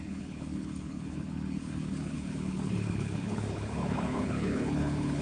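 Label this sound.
vehicle engine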